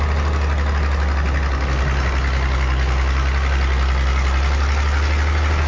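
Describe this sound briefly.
Caterpillar D6 9U crawler dozer's diesel engine running loud and steady while the machine works.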